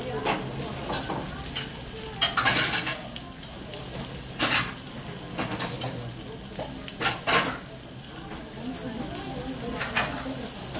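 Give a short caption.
Food sizzling on a hot domed iron Genghis Khan grill.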